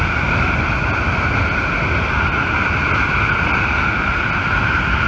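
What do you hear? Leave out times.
Reservoir outlet jet blasting water out of the dam into the river below.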